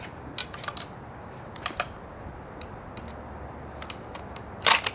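Metallic clicks and clacks of a bolt-action .243 rifle being handled and loaded, a few scattered clicks and then the loudest clacks near the end, leaving the rifle ready to shoot.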